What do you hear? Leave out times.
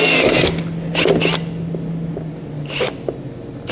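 Cordless drill driving a hole saw through a plastic rock guard panel to cut a rounded corner.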